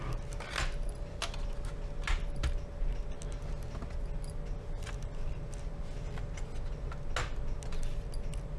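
Sharp plastic clicks and snaps from the Acer Aspire E15 laptop's case as its keyboard deck is pried at the edges with a thin blade, three loud clicks standing out among smaller ticks.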